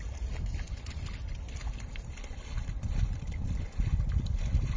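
Wind buffeting the microphone as an unsteady low rumble, over a faint wash of small waves lapping in shallow water on a sandy beach.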